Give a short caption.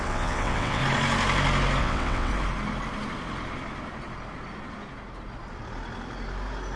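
Truck engine sound.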